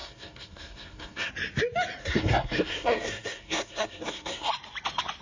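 People laughing in short rising and falling bursts over many quick clicks and taps. The sound cuts off abruptly near the end.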